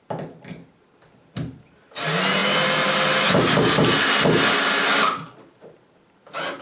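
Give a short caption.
Cordless drill driving a screw through a metal shelf bracket into a wall anchor.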